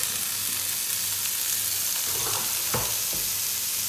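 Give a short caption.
Bitter melon slices frying in hot oil in a pan.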